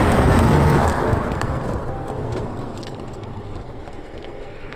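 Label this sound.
car tyres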